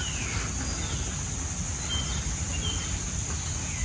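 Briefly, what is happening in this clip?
Wet forest ambience: a steady high insect drone, with scattered short bird chirps over a low wind rumble.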